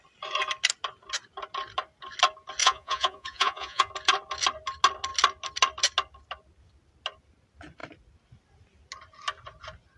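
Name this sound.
ratchet wrench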